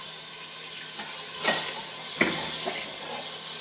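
Pork browning in hot oil in a stainless steel pot, sizzling steadily, with two sharp knocks of the metal stirring spoon against the pot a little before and after the middle.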